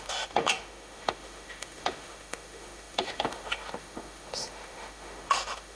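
A serving spoon tapping and scraping against a metal pot as cooked rice is scooped out onto a plate: scattered sharp clicks and knocks, a pair about half a second in and the loudest near the end.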